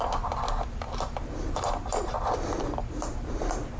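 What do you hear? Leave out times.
Irregular small metallic clicks, taps and scrapes as the recoil spring and guide rod are fitted into the slide of a Ruger SR1911 10mm pistol.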